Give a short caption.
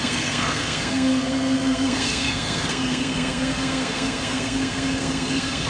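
Small engine of a site concrete mixer running steadily, its low hum wavering and briefly dropping out now and then.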